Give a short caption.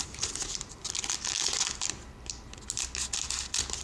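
Foil trading-card pack wrappers crinkling and tearing in short, irregular bursts as the packs are handled and cut open with scissors.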